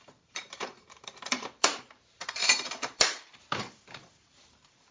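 Hard plastic clicks, knocks and rattles of a Husky Connect toolbox organizer being closed and handled, with its contents shifting: a string of short sharp knocks, one sharp snap about three seconds in.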